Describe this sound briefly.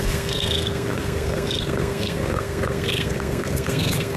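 Ragdoll cat purring steadily at close range while being stroked on a bed.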